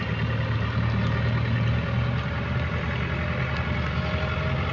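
A steady, low engine hum, as of a motor idling, over faint background noise.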